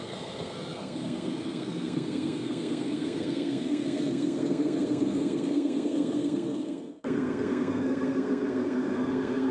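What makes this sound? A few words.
burner flame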